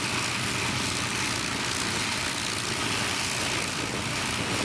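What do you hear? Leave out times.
Avro Lancaster's Merlin V12 piston engines idling steadily, propellers turning, with the bomber held stationary.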